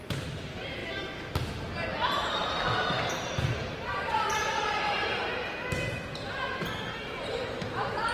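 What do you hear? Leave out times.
A volleyball rally in an echoing gymnasium: sharp thuds of the ball being served, passed and hit, over indistinct chatter and calls from players and spectators.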